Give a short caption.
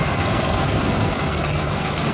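Engine of a heavy military vehicle running steadily.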